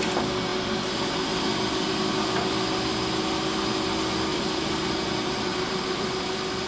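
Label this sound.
bandsaw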